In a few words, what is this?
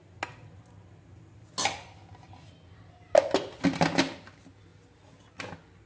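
spoon and pan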